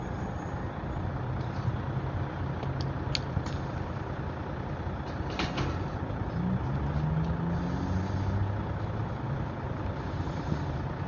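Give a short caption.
A steady engine-like running sound with a low hum.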